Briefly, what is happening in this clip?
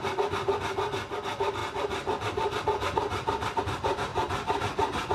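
Handsaw cutting into a softwood 2x4 by hand: fast, even back-and-forth strokes rasping through the wood.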